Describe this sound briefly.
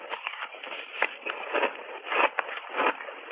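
Shaved ice being chewed in big mouthfuls, close to a clip-on microphone.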